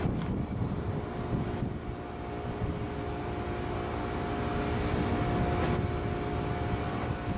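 Jet engines of a twin-engine airliner running with a steady whine of several tones over a low rumble as the plane lines up on the runway for takeoff, growing slightly louder past the middle.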